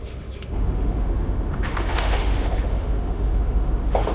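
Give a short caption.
A few faint bird chirps.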